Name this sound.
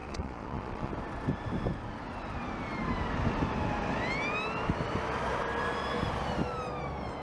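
police siren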